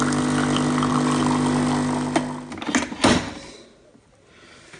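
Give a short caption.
Pod coffee machine's pump humming steadily as it dispenses milk into a mug for a latte.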